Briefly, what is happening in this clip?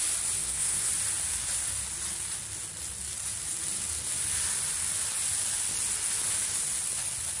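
Pearl millet adai batter sizzling in oil on a hot iron dosa tawa while a steel ladle spreads it thin: a steady hiss.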